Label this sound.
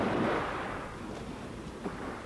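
waves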